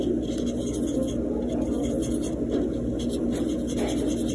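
Paintbrush stroking paint onto a stretched canvas: faint, soft scratchy brushing over a low steady room hum.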